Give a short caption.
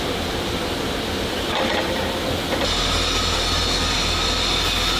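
Heavy cast iron drain grates clanking metal on metal as they are handled and stacked.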